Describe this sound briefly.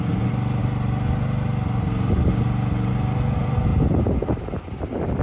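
Mini excavator's small engine running steadily while the boom and tilting bucket are worked, with occasional short knocks from the machine.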